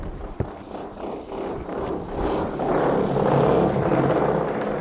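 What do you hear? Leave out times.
Homemade ball launcher's two motor-driven small wheels spinning up and running with a steady whir.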